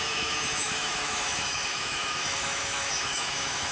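Handheld angle grinder cutting into a 1/8-inch solid stainless steel bar: a steady, harsh grinding hiss over the grinder motor's whine. The wheel is held in one spot long enough to burn and discolor the end of the bar.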